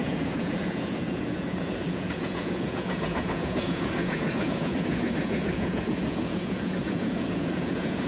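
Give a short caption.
Freight cars of a BNSF mixed freight train rolling past at speed: the steady, loud noise of steel wheels running on the rails.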